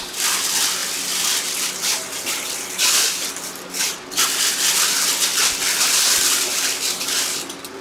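Plastic wrapping crinkling and rustling in uneven bursts as a football helmet is unwrapped by hand.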